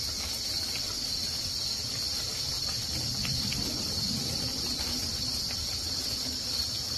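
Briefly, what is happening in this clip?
Steady, high-pitched chorus of insects in the woods, faint and unbroken.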